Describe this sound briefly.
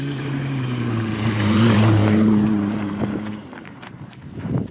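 Volkswagen Golf Mk3 estate's engine revving up and down as the car is driven on a dirt track, its pitch rising and falling with throttle and gear changes.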